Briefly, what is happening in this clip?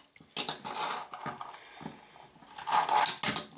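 A Tech Deck fingerboard clattering on a stone countertop and a plastic sign obstacle: the small wheels and deck clack and knock in irregular flurries as tricks are tried, with brief pauses between runs.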